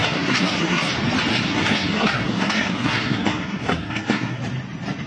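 Freight train wagons rolling past close by at speed: a loud rumble with a rapid clatter of wheels over the rail joints, fading a little near the end.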